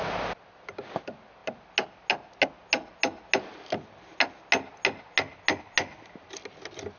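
Hammer striking a chisel to chop out a mortice in the end of an old timber log: two runs of about six sharp blows each, about three a second, with lighter taps before and after.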